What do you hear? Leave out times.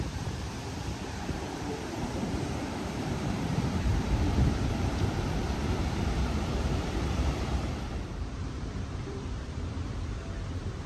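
Steady rushing roar of Rainbow Falls, a large waterfall.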